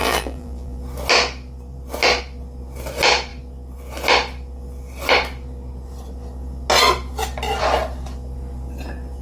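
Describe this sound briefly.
Chef's knife slicing ginger root on a plastic cutting board.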